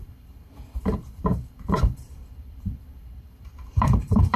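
Knife cutting the crust off a slice of soft bread: a few scattered soft knocks, then a quicker, louder run of them near the end.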